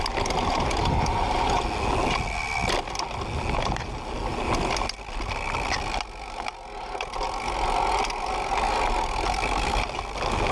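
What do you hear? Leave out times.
Propain Tyee mountain bike riding fast down a dirt and gravel trail, heard through a camera mounted on its frame: continuous tyre roar on the loose surface, with the chain and frame rattling and knocking over bumps.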